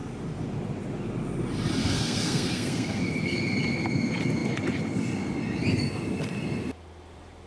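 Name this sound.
train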